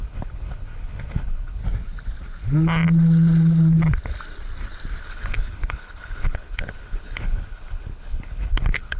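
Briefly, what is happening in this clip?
Shallow water splashing and sloshing around a landing net holding a carp.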